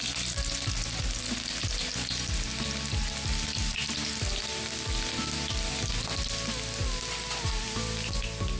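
Chopped garlic frying in hot cooking oil in a pan for a tadka: a steady sizzle with crackling pops, strongest just as the garlic goes in and easing slightly.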